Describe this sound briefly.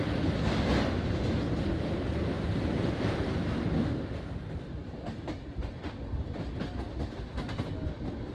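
Passenger train running, its wheels clattering over the rail joints, heard from inside the coach.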